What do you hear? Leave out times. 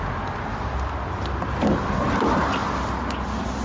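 Ford Focus rear passenger door being opened.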